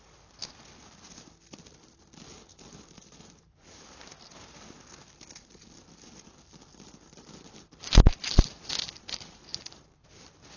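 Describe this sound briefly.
A vacuum cleaner sucking up small hard debris that rattles and clinks through it, over a hiss of airflow. The noise keeps cutting in and out.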